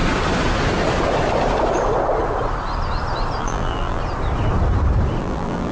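Rushing, surf-like noise with no clear pitch, swelling about a second or two in, with a short deep thud near five seconds and a few faint high chirps in between.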